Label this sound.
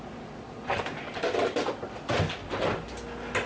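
refrigerator door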